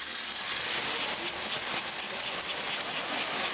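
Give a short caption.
American Flyer model train.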